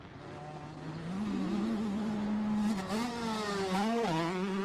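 Motocross bike engines revving, the pitch rising, falling and stepping as riders work the throttle and shift through a corner. The loudest stretch comes in the second half, with a bike passing close.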